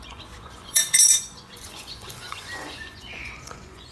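Metal hand tools clinking against metal twice in quick succession, a sharp clatter about half a second in, while valve clearance is being set on a pitbike engine head.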